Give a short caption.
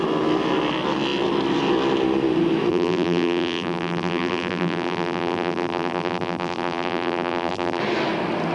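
Mini bike engines racing around a dirt track, a buzzing drone whose pitch rises and falls as the riders go on and off the throttle through the turns.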